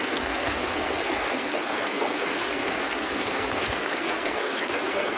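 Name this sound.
stream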